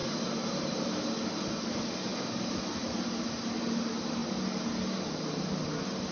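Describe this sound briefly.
Mitsubishi machine-room-less traction lift car travelling up its shaft, heard from the car roof: a steady rush of air and running noise from the guides and ropes, with a thin high whine.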